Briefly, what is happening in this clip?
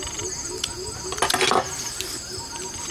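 Insects chirring steadily in a high-pitched chorus.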